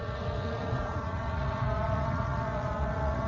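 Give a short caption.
Skydio 2 quadcopter flying overhead, its propellers making a steady multi-pitched whine that wavers slightly in pitch.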